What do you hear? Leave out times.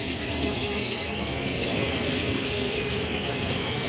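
Steady jet-engine noise from a transport aircraft on the ground.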